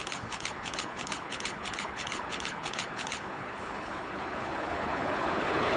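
A camera shutter firing in a rapid burst, about a dozen clicks at roughly three a second, followed by the rising rumble of an approaching passenger train, growing louder toward the end.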